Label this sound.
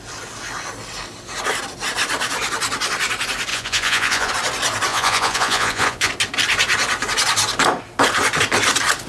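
paper rubbing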